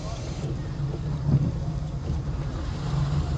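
Car engine and tyre noise heard from inside the cabin while driving slowly: a steady low rumble.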